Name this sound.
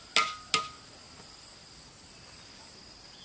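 hoe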